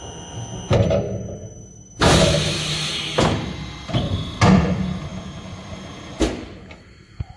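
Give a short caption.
ERP 900 compressor-wrecking machine running with a steady low hum, broken by several sudden clunks and bursts of hiss as its chuck loosens around the cut compressor.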